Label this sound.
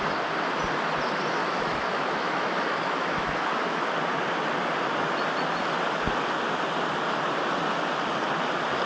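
river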